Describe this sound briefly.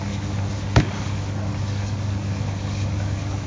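Engine of a self-propelled brick-making machine running steadily with a low, even hum while it drives along laying bricks.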